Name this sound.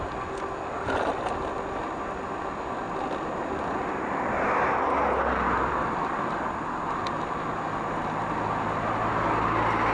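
passing car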